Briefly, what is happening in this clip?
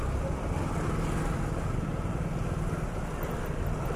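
Steady running noise of a motorcycle ridden through city street traffic, with engine and road noise throughout.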